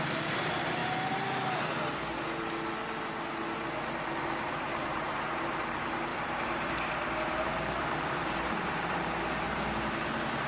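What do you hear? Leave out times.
Mitsubishi Fuso QKG-MP38FK city bus's diesel engine running with a steady note.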